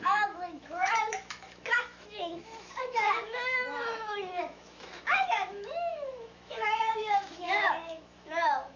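Young children's high-pitched voices chattering throughout, in short bursts with rising and falling pitch.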